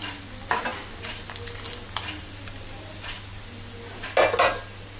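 Steel ladle stirring simmering, thickened milk in a steel pan, with faint scrapes and clicks and two louder knocks of metal on the pan about four seconds in.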